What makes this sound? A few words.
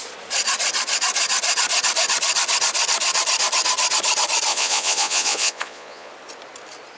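hand saw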